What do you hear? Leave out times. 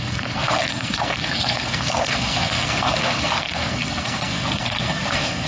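A herd of wild boar feeding and scuffling over food.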